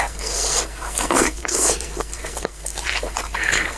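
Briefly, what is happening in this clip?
Close-miked eating of braised meat: gloved fingers pulling the meat apart and wet chewing and mouth sounds, with scattered sharp clicks and short smacks over a steady low hum.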